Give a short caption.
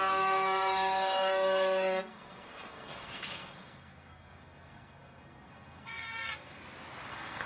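Truck horns blowing over traffic noise and a truck engine's drone: two short toots.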